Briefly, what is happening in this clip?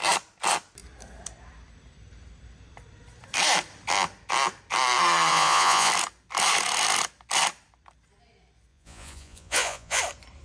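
21 V brushless cordless drill run in short bursts as it drives screws into a wooden plank. After a quieter stretch, it is run free in several separate trigger pulls, each rising quickly to a steady whine.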